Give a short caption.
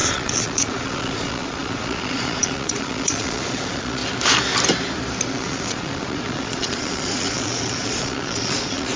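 Small hand file scraping in short strokes along the edges of a bit key's freshly cut bit, deburring the flashing left by the cut.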